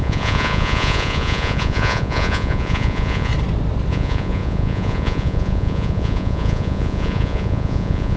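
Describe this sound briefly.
Vehicle road noise heard from inside the cab while driving: a steady low rumble of engine and tyres.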